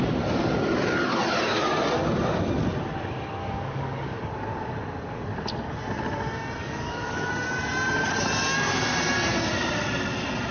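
Electric racing motorcycle passing at speed. Its motor gives a high whine that falls in pitch as it goes by about a second in, and a second whine builds near the end, with no engine exhaust note.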